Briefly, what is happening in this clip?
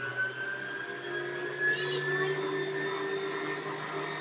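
Electric stand mixer running, creaming butter and sugar in its steel bowl.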